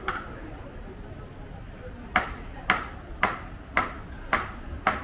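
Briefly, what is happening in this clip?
Hard-soled footsteps on stone paving.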